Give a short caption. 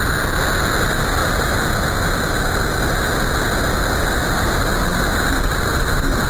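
Heavy storm surf breaking and washing over the rocks at a river mouth, a loud, steady roar of crashing white water.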